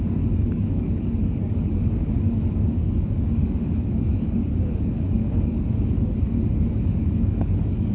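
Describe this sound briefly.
Steady low rumble of engine and airflow noise inside the cabin of an Airbus A380 on its descent.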